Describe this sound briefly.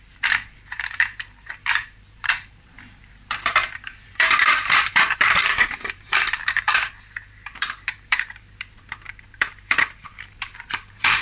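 Plastic Lego Duplo truck parts being handled and pressed together: a run of sharp clicks and taps.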